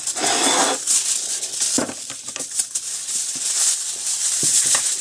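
Aluminium foil being unrolled from its roll and handled, a continuous crinkling rustle with a few sharp clicks and taps.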